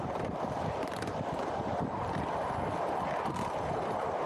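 Steady running noise of a ride-on miniature train rolling along its track, with a few faint clicks.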